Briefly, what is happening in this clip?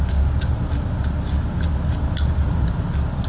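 Close-up chewing of crisp melinjo crackers and dry-fried tempe: irregular sharp crunches and crackles, over a steady low hum.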